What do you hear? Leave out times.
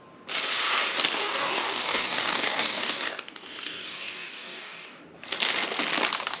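Long breaths blown through a plastic straw into a foil letter balloon to inflate it: two blows.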